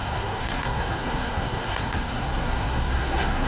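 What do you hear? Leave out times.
Computer mouse clicking.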